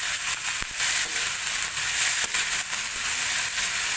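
Cut yardlong beans (sitaw) sizzling in hot oil in a wok with sautéed garlic, onion and tomato, while a spatula stirs them and scrapes and clicks against the pan.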